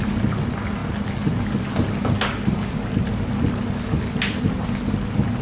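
Prawn curry in coconut milk simmering in a pan on low heat, a soft steady bubbling with two brief sharper pops about two seconds apart, over a steady low hum.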